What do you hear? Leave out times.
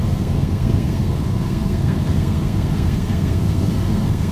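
Ferry's engines and propeller wash heard from the stern deck under way: a loud, steady low rumble with the churn of the wake and a faint steady hum above it.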